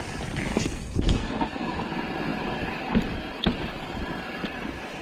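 Mountain bike rolling down a steep, loose, rocky trail: steady tyre and rushing noise, with several sharp knocks and rattles as the bike hits rocks.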